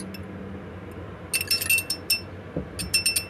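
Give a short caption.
Glass bowls clinking.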